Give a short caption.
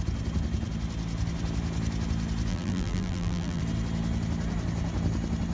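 Bell UH-1 "Huey" helicopter in flight, heard from inside the cabin: the steady, loud beat of its two-bladed main rotor over the running turbine engine.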